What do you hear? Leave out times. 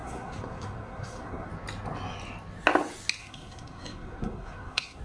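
Scattered clinks and taps of a spoon and chicken bones on ceramic bowls.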